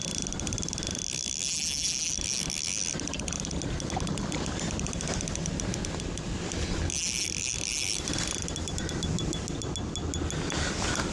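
Drag of a Shimano Miravel spinning reel buzzing in spurts as a hooked trout pulls line off against a loosely set drag, with rapid ticking between the runs. The longest run is at the start, a short one comes about seven and a half seconds in, and another near the end.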